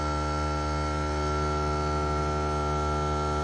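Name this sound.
air compressor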